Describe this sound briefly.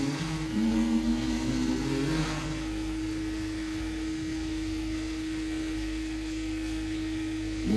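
Two-stroke Honda CR85R dirt bike engine: first holding a steady note.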